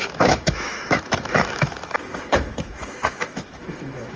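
Footsteps of hiking boots on a gritty rock-and-gravel trail: a string of short, irregular steps, about two to three a second.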